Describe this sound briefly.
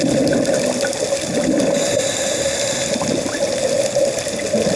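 Scuba diver's breathing heard underwater.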